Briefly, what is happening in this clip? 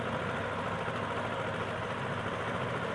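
T-25 Vladimirets tractor's two-cylinder air-cooled diesel engine running loudly and steadily.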